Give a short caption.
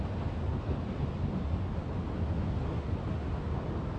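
Steady rushing of a waterfall and the creek below, mixed with wind rumbling on the microphone.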